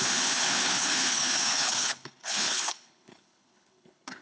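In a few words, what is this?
drill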